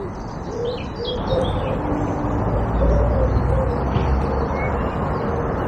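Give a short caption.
Wild birds chirping and singing over a steady outdoor background noise, with a low cooing in the first part.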